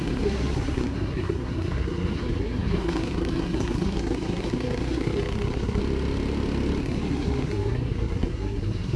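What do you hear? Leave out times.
Rental go-kart's small engine running under load as the kart laps, its pitch rising and falling as it speeds up and slows through the corners.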